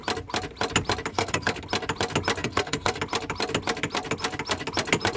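Rapid, even clicking of the hand pump on an original 1982 Dometic three-way camper fridge, pressed over and over at several strokes a second. It is being pumped about 30 times to prime it before it is lit on propane.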